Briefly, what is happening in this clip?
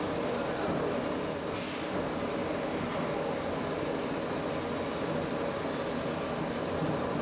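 Traub-type A25 automatic lathes running, turning valve guides with automatic loading and ejection: a steady, loud mechanical noise.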